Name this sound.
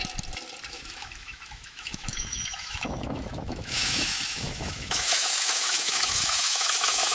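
water pouring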